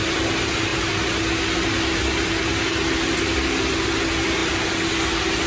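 Electric mini concrete mixer running empty, its motor and drum drive giving a steady hum with one constant tone.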